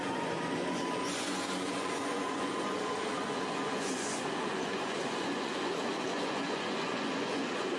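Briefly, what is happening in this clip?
SNCF BB 17016 electric locomotive hauling a train of stainless-steel coaches: the locomotive's steady hum over the running noise of wheels on rails.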